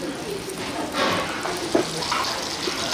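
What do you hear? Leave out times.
Water running from a kitchen tap, with the clatter of utensils and dishes.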